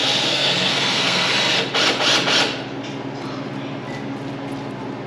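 Power drill running for about two and a half seconds, its whine shifting in pitch and surging unevenly as it bites, drilling out holes in a car's body panel; it stops about two and a half seconds in.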